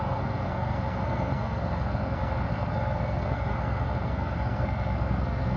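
A 1994 Fiat 640 tractor's four-cylinder diesel engine runs steadily under load, driving a wheat thresher. The engine's even low running is mixed with the steady hum of the threshing machine.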